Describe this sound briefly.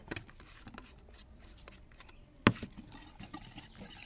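Irregular clicks and taps of kitchen utensils on a plastic tray and a ceramic bowl as chopped vegetables are tipped into raw eggs.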